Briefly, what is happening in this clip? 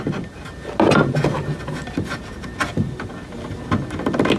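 Hand chisel paring wood out of a butt-hinge mortise: irregular scraping, slicing strokes with small clicks. A few louder short strokes stand out.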